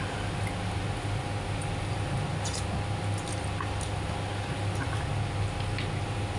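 A person eating soup from a plastic bowl with a metal spoon: a few faint clicks of the spoon and mouth sounds, over a steady low hum.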